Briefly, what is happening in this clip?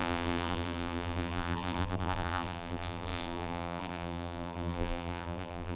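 Wind buffeting a handlebar camera microphone on a moving mountain bike, a heavy low rumble with scattered clicks and rattles from the bike on the dirt trail.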